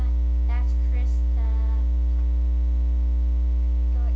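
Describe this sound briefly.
Loud, steady electrical mains hum with a low buzz throughout. A few short, high, gliding vocal sounds rise over it now and then.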